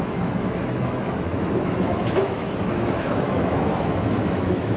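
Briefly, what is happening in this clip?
Steady rumbling ambience of a busy airport pedestrian tunnel.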